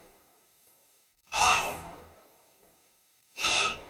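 A man's forceful breaths out during cable rope triceps pushdowns: two breaths, one about a second in that fades over about a second, and another near the end, with near silence between them.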